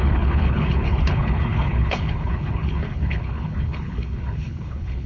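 Road and running noise of a 2014 Honda Fit Shuttle Hybrid heard from inside its cargo area, a low rumble that fades steadily as the car slows under regenerative braking toward a stop. A single sharp click about two seconds in.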